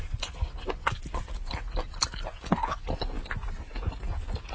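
Close-miked wet chewing and biting of braised pork hock, with many quick, sharp smacking clicks.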